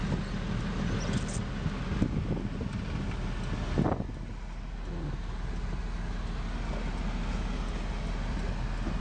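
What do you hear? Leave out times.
Suzuki Carry DD51T kei truck's small three-cylinder engine running steadily as the truck is driven slowly, heard from inside the cab.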